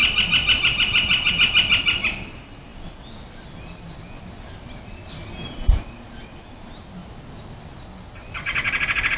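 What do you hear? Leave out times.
Waterfowl on a lake calling.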